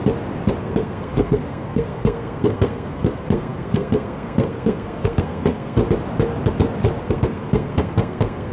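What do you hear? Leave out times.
Nunchaku drumming: drums struck with a pair of nunchaku in a steady rhythm.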